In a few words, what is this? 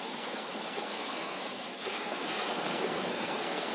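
surf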